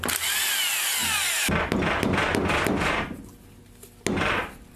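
Cordless drill spinning out a front-pump bolt on a Turbo 400 transmission, its motor pitch falling as it runs, then stopping about one and a half seconds in. A run of mallet blows on the pump follows, with one more sharp blow about four seconds in, knocking the pump loose from the case.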